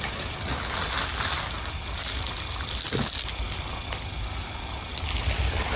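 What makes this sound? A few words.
cat toy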